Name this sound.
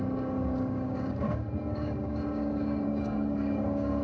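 car engine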